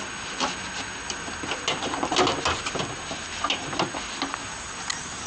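A run of clicks and clunks, loudest about two seconds in: an Audi 90's bonnet being unlatched and lifted open.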